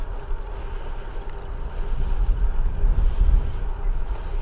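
Wind buffeting the microphone of a camera on a moving bicycle: a loud, low, uneven rumble that surges and drops.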